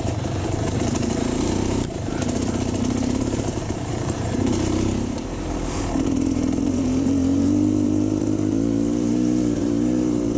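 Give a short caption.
A Beta Xtrainer 300's two-stroke engine being ridden on a trail, its pitch rising and falling with the throttle.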